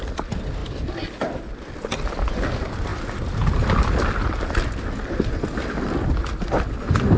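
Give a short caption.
Mountain bike descending a loose dirt trail: tyres rolling over loose ground, with the bike rattling and knocking over the bumps.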